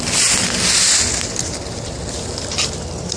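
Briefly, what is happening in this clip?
Dry twigs and brush rustling and crackling as someone pushes into a thicket.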